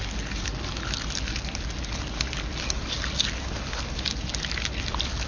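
Wet mud squelching under bare hands as they pat and smooth a mud coating, with many small irregular wet clicks and smacks.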